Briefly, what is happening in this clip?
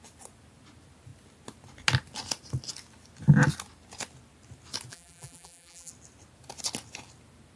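Die-cut paper stickers being handled and peeled apart: faint, irregular crackling, tearing and clicking of paper.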